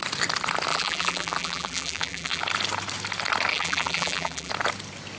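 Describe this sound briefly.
Pekin and Cayuga ducks dabbling with their bills in a water bowl and wet mud.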